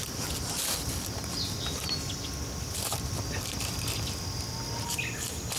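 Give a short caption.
Steady high insect drone with scattered light knocks, scrapes and rustles from rope being wound and knotted around a wooden rung lashed to a cedar trunk.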